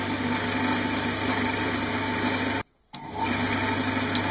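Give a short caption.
Wood lathe running steadily with a constant motor hum while a bowl gouge cuts into the spinning green pear wood blank.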